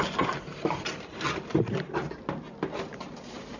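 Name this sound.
cups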